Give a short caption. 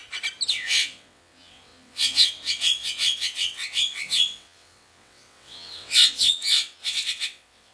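Male Javan myna singing: bursts of rapid, repeated sharp notes and whistles, broken by short pauses.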